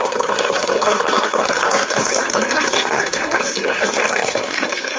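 The last of a stream of water pouring into a ceramic mug, then a spoon stirring the liquid in the mug, with light ticks of the spoon against its sides.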